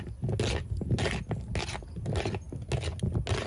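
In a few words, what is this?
spoons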